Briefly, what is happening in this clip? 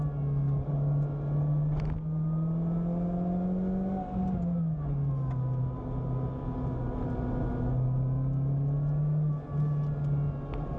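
Onboard sound of a car's engine lapping a race track at full loudness. The revs climb steadily under acceleration.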